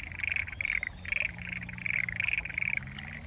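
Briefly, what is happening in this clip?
A chorus of frogs in flooded rice paddies, which the recordist takes to be mostly black-spotted pond frogs, calling in rapid pulses.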